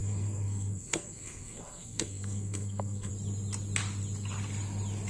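Several sharp clicks and knocks of small plastic toy cars set down and pushed on a wooden plank, over a steady high insect buzz and a low steady hum that breaks off for about a second.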